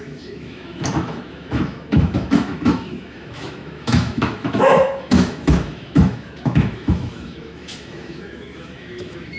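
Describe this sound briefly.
Irregular clicks and knocks of a measuring spoon and utensils tapping against a mixing bowl while flour is spooned in.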